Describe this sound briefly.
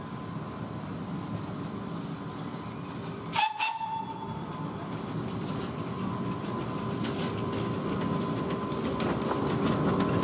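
Miniature railway train approaching and running past, the hum of the locomotive growing as it nears.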